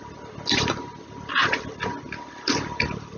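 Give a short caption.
Brittle shell of a fresh tamarind pod being cracked and picked off by hand: about five sharp, irregular crackles and snaps.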